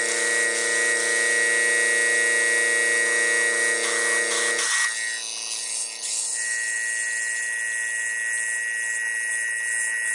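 Airbrush air supply humming steadily with a hiss of air as black paint dots are sprayed onto foam. The hum thins about five seconds in.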